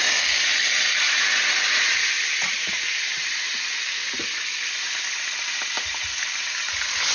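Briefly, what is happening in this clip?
Food frying in hot vegetable oil in a metal pot: a hissing sizzle, with a metal spoon clinking and scraping against the pot as fried fish pieces are lifted out.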